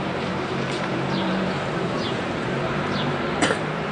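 Steady outdoor background noise with a low hum, birds giving short high chirps that fall in pitch every second or so, and one sharp click about three and a half seconds in.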